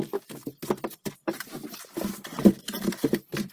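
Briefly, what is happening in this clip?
Husked-on green corn ears being laid in rows inside a freezer: husks rustling and ears knocking lightly against each other and the freezer walls in a string of short, irregular taps.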